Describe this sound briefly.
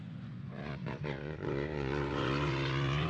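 Dirt bike engine revving hard.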